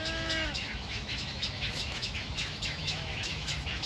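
Birds in a wading-bird nesting colony: one drawn-out, nasal, pitched call in the first second, a fainter short call near the end, and many short high chirps throughout.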